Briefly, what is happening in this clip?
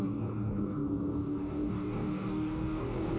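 Pro Truck race truck's engine at racing speed, heard from inside the cab. Its pitch sags as the driver eases off for a corner.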